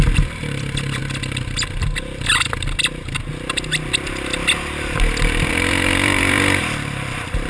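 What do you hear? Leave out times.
Dirt bike engine on a motocross track, revving up and down as the rider works the throttle, with steady wind noise on the microphone.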